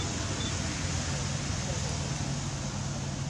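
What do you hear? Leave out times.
Steady outdoor background noise with a low hum, like distant traffic, and faint far-off voices, broken by a few short high chirps.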